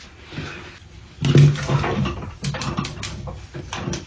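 Irregular soft taps, clicks and rustling of hands handling things close to the microphone, with one sharper knock about one and a half seconds in.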